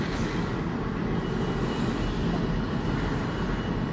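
Steady low background rumble, with one sharp click just after the start.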